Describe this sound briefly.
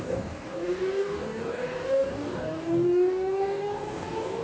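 Tokyu 8500 series electric commuter train heard from inside the car as it pulls away and accelerates. Its traction motors and gearing whine, rising steadily in pitch, over a rumbling running noise with occasional knocks of the wheels over rail joints.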